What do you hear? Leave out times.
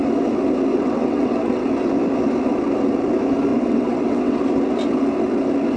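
Small foundry furnace firing at full heat, a steady rushing noise that holds even throughout, while aluminum strips melt down in its crucible.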